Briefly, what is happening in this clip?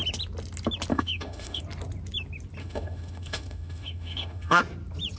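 Welsh Harlequin ducklings peeping softly and dabbling in shallow water, with small splashes.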